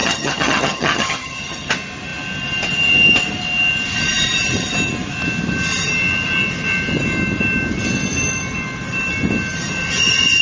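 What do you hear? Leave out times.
South Shore Line electric commuter train passing over the crossing and interlocking.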